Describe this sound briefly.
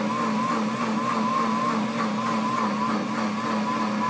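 Pampered Chef Deluxe Cooking Blender running its heated self-cleaning cycle on water and dish soap: a steady motor hum with a wavering whine above it.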